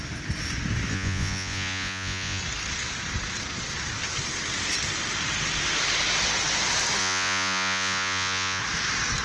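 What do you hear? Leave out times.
Street ambience heard from a moving handheld camera: a low, uneven rumble of wind and handling on the microphone.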